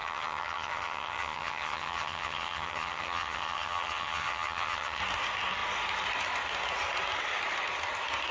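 Model railway passenger coaches rolling past close by, their wheels clattering steadily on the track, slowly fading as the train moves on.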